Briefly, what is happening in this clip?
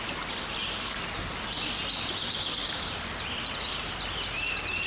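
Creek water running steadily.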